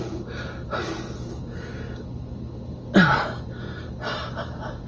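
A man breathing hard through his mouth, winded from exercise: a few audible breaths, with one louder, sharper gasp about three seconds in.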